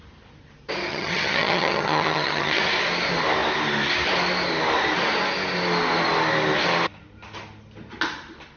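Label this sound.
vacuum cleaner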